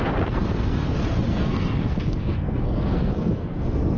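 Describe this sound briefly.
Steady wind buffeting on a GoPro's microphone as a skier descends a steep slope at speed, with the sharp scrape of ski edges on crusty snow now and then.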